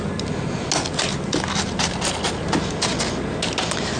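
Chunky potting mix of bark and perlite being pressed by hand into a plastic pot: a string of light, irregular clicks and rustles.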